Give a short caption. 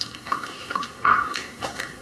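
Close-miked chewing and mouth sounds of a person eating a mouthful of kimchi fried rice.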